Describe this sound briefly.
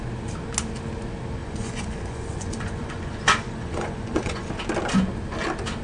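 Trading cards and a small cardboard card box being handled: soft rustles and scattered light clicks.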